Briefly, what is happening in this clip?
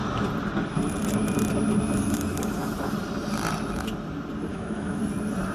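Vityaz-M (71-931M) low-floor tram running along its track: a steady rumble of wheels on rails and running gear.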